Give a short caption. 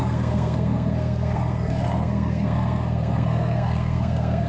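Solis 5015 50 hp tractor's diesel engine running steadily under load while pulling a three-bottom mouldboard plough.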